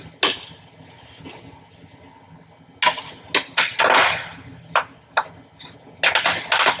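Small metal clicks and taps as hex nuts are handled and threaded by hand onto the hood hinge studs, scattered at first and turning into a quick run of clicks near the end.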